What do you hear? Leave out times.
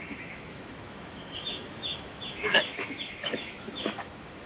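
Bird calls.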